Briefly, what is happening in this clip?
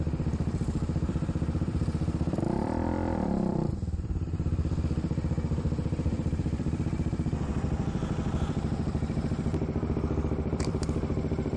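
Kawasaki Dominar 400's single-cylinder engine running under way, its pitch rising and falling several times as it is revved up and eased off.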